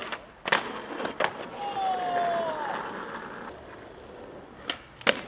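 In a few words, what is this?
skateboard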